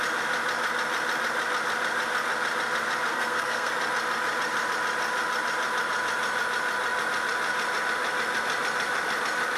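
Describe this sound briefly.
Heavy-duty all-geared vertical milling machine running steadily while milling steel, with a constant whine over the dense noise of the cut.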